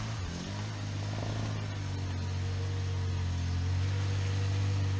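Suzuki Samurai's four-cylinder engine working hard as the 4x4 climbs out of a shallow creek up a muddy bank. The engine speed wavers briefly at the start, then holds high and steady, rising a little near the end.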